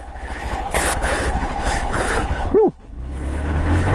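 Single-cylinder engine of a Hero XPulse 200 motorcycle running with a rapid low pulsing. There is a brief rising-and-falling tone a little under three seconds in, and then the engine pulls steadily under way with its pitch creeping up.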